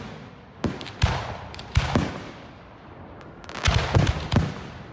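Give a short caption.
Professional aerial fireworks display: shells bursting one after another in sharp bangs, each trailing off in crackle and echo.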